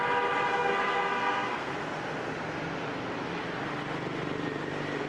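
A vehicle horn sounds once, held steady for about a second and a half. It sits over the constant noise of busy street traffic with motorbikes passing.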